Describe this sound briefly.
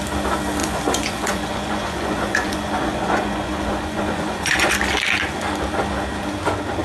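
An egg cracked into a frying pan of vegetables.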